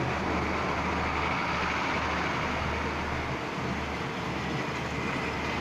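Passenger train coaches rolling past along the platform: a steady rumble and hiss of steel wheels on the rails, swelling slightly a second or two in and easing a little toward the end.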